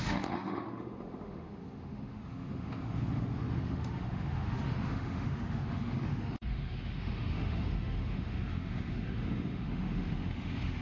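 Pickup truck exhaust through long tube headers, a loud, deep, steady rumble at close range. It eases off about one and a half seconds in, swells again, and breaks for an instant near the middle.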